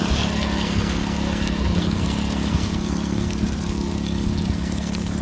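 A portable generator running with a steady low hum, over water trickling and pouring down a small artificial waterfall.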